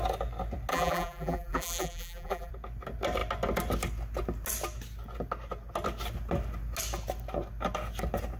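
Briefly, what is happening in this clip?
Plastic wiring-harness connectors being worked and pushed into the sockets of a Subaru ECU, a run of irregular plastic clicks and knocks.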